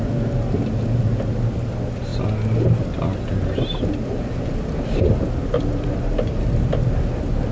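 Steady low hum of a car cabin while the car moves slowly, with a few scattered clicks and knocks, the loudest about four and a half seconds in, and a brief faint high chirp near the middle.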